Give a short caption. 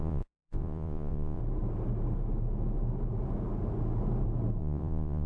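Steady low road and engine rumble inside a car driving at around 30 mph, as picked up by a dashcam.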